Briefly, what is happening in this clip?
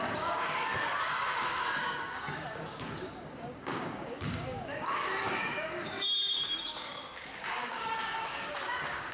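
A basketball bouncing on a hardwood gym floor under loud, echoing voices of spectators and players.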